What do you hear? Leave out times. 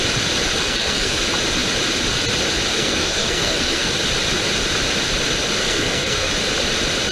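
Steady rush of a small waterfall pouring into a rocky pool, an even hiss of falling water with no change throughout.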